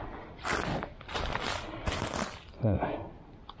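Footsteps crunching on a sandy, gravelly bush track strewn with dry leaves and twigs, a few steps in a row through the middle.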